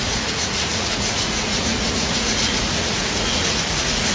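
Knife blade being rubbed in small, very light circles on a Fallkniven DC-4 pocket whetstone: a steady, soft scraping of steel on stone. This is the final pass with the stone turned crosswise, meant to give the edge more bite.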